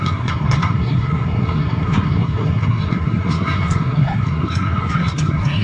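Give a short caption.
A diesel lorry's engine running steadily, with sharp slaps of hands on its wooden tailgate.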